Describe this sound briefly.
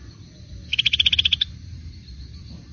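Scaly-breasted bulbul calling.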